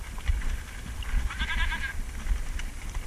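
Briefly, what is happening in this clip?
Mountain bike rolling over loose shale and rock: a dense rumble and rattle with scattered clicks, and wind buffeting the camera microphone.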